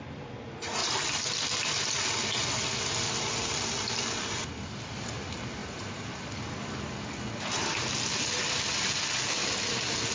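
Urad dal vada batter sizzling in hot oil in a kadai. The sizzle starts suddenly about half a second in as a vada drops into the oil, eases somewhat near the middle, and swells again as a second vada goes in.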